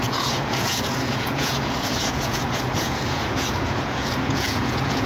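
Hands handling a plastic vacuum-cleaner accessory: faint rustling and a few soft clicks, over a low steady hum; the vacuum motor is not running.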